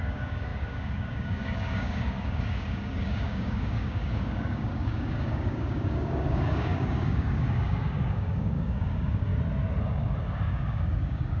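Boeing 757-200 jet airliner taking off, its Rolls-Royce RB211 engines at take-off power: a loud, steady low rumble with a rushing hiss that swells to a peak about seven seconds in as the jet passes and lifts off, then eases as it climbs away.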